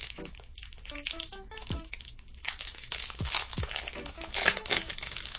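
Foil booster-pack wrapper crinkling and rustling in the hands as a pack of Pokémon cards is opened, in quick irregular crackles.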